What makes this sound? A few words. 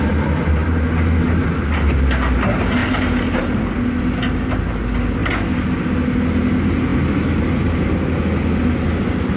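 siren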